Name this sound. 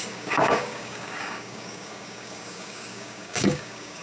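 cardboard box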